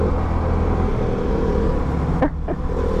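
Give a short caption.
Yamaha R15 V3 BS4's 155cc single-cylinder engine pulling the bike up through the gears.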